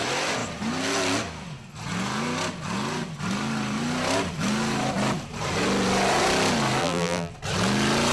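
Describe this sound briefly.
Rock bouncer buggy's engine revving hard again and again while climbing over rocks under load. The pitch rises and falls with each burst of throttle, and it drops off briefly a few times.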